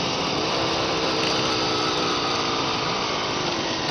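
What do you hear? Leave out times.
Kawasaki KX250 dirt bike's two-stroke engine running under way, its pitch rising and falling again and again as the throttle opens and closes.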